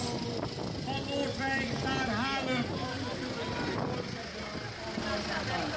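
Tractor engine running steadily at low revs as it pulls a parade float, with people's voices talking over it.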